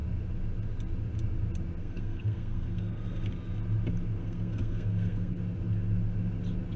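Car cabin noise while driving: a steady low engine and road rumble, with a few faint light clicks.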